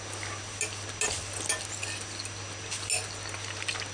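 A metal fork scraping and clinking against a ceramic plate while scooping rice, with about four short clinks. The loudest comes about two and a half seconds in.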